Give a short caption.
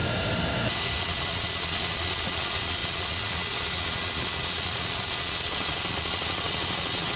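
Twin turbofan engines of a Coast Guard HU-25C Falcon jet running steadily, heard inside the cockpit as an even rush with a thin high whine.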